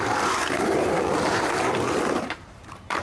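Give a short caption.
Skateboard wheels rolling over concrete and asphalt in several separate runs, broken by sharp clacks of the board popping and landing.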